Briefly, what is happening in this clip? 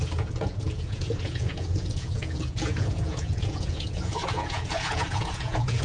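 Kitchen tap running steadily into a stainless steel sink as dishes are rinsed under it, with a few clinks and knocks of the dishes being handled.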